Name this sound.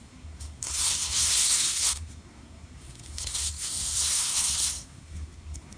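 fingernails scratching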